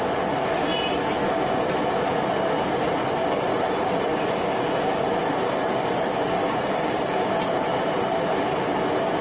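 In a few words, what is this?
lathe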